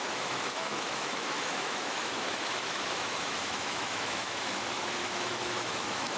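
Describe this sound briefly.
Steady hiss of a light rain shower falling on wet street pavement and parked vehicles.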